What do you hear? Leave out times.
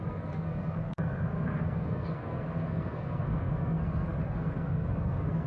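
Low, steady drone of a large RoRo cargo ship's engines as it passes close by, with a constant hum and outdoor rumble.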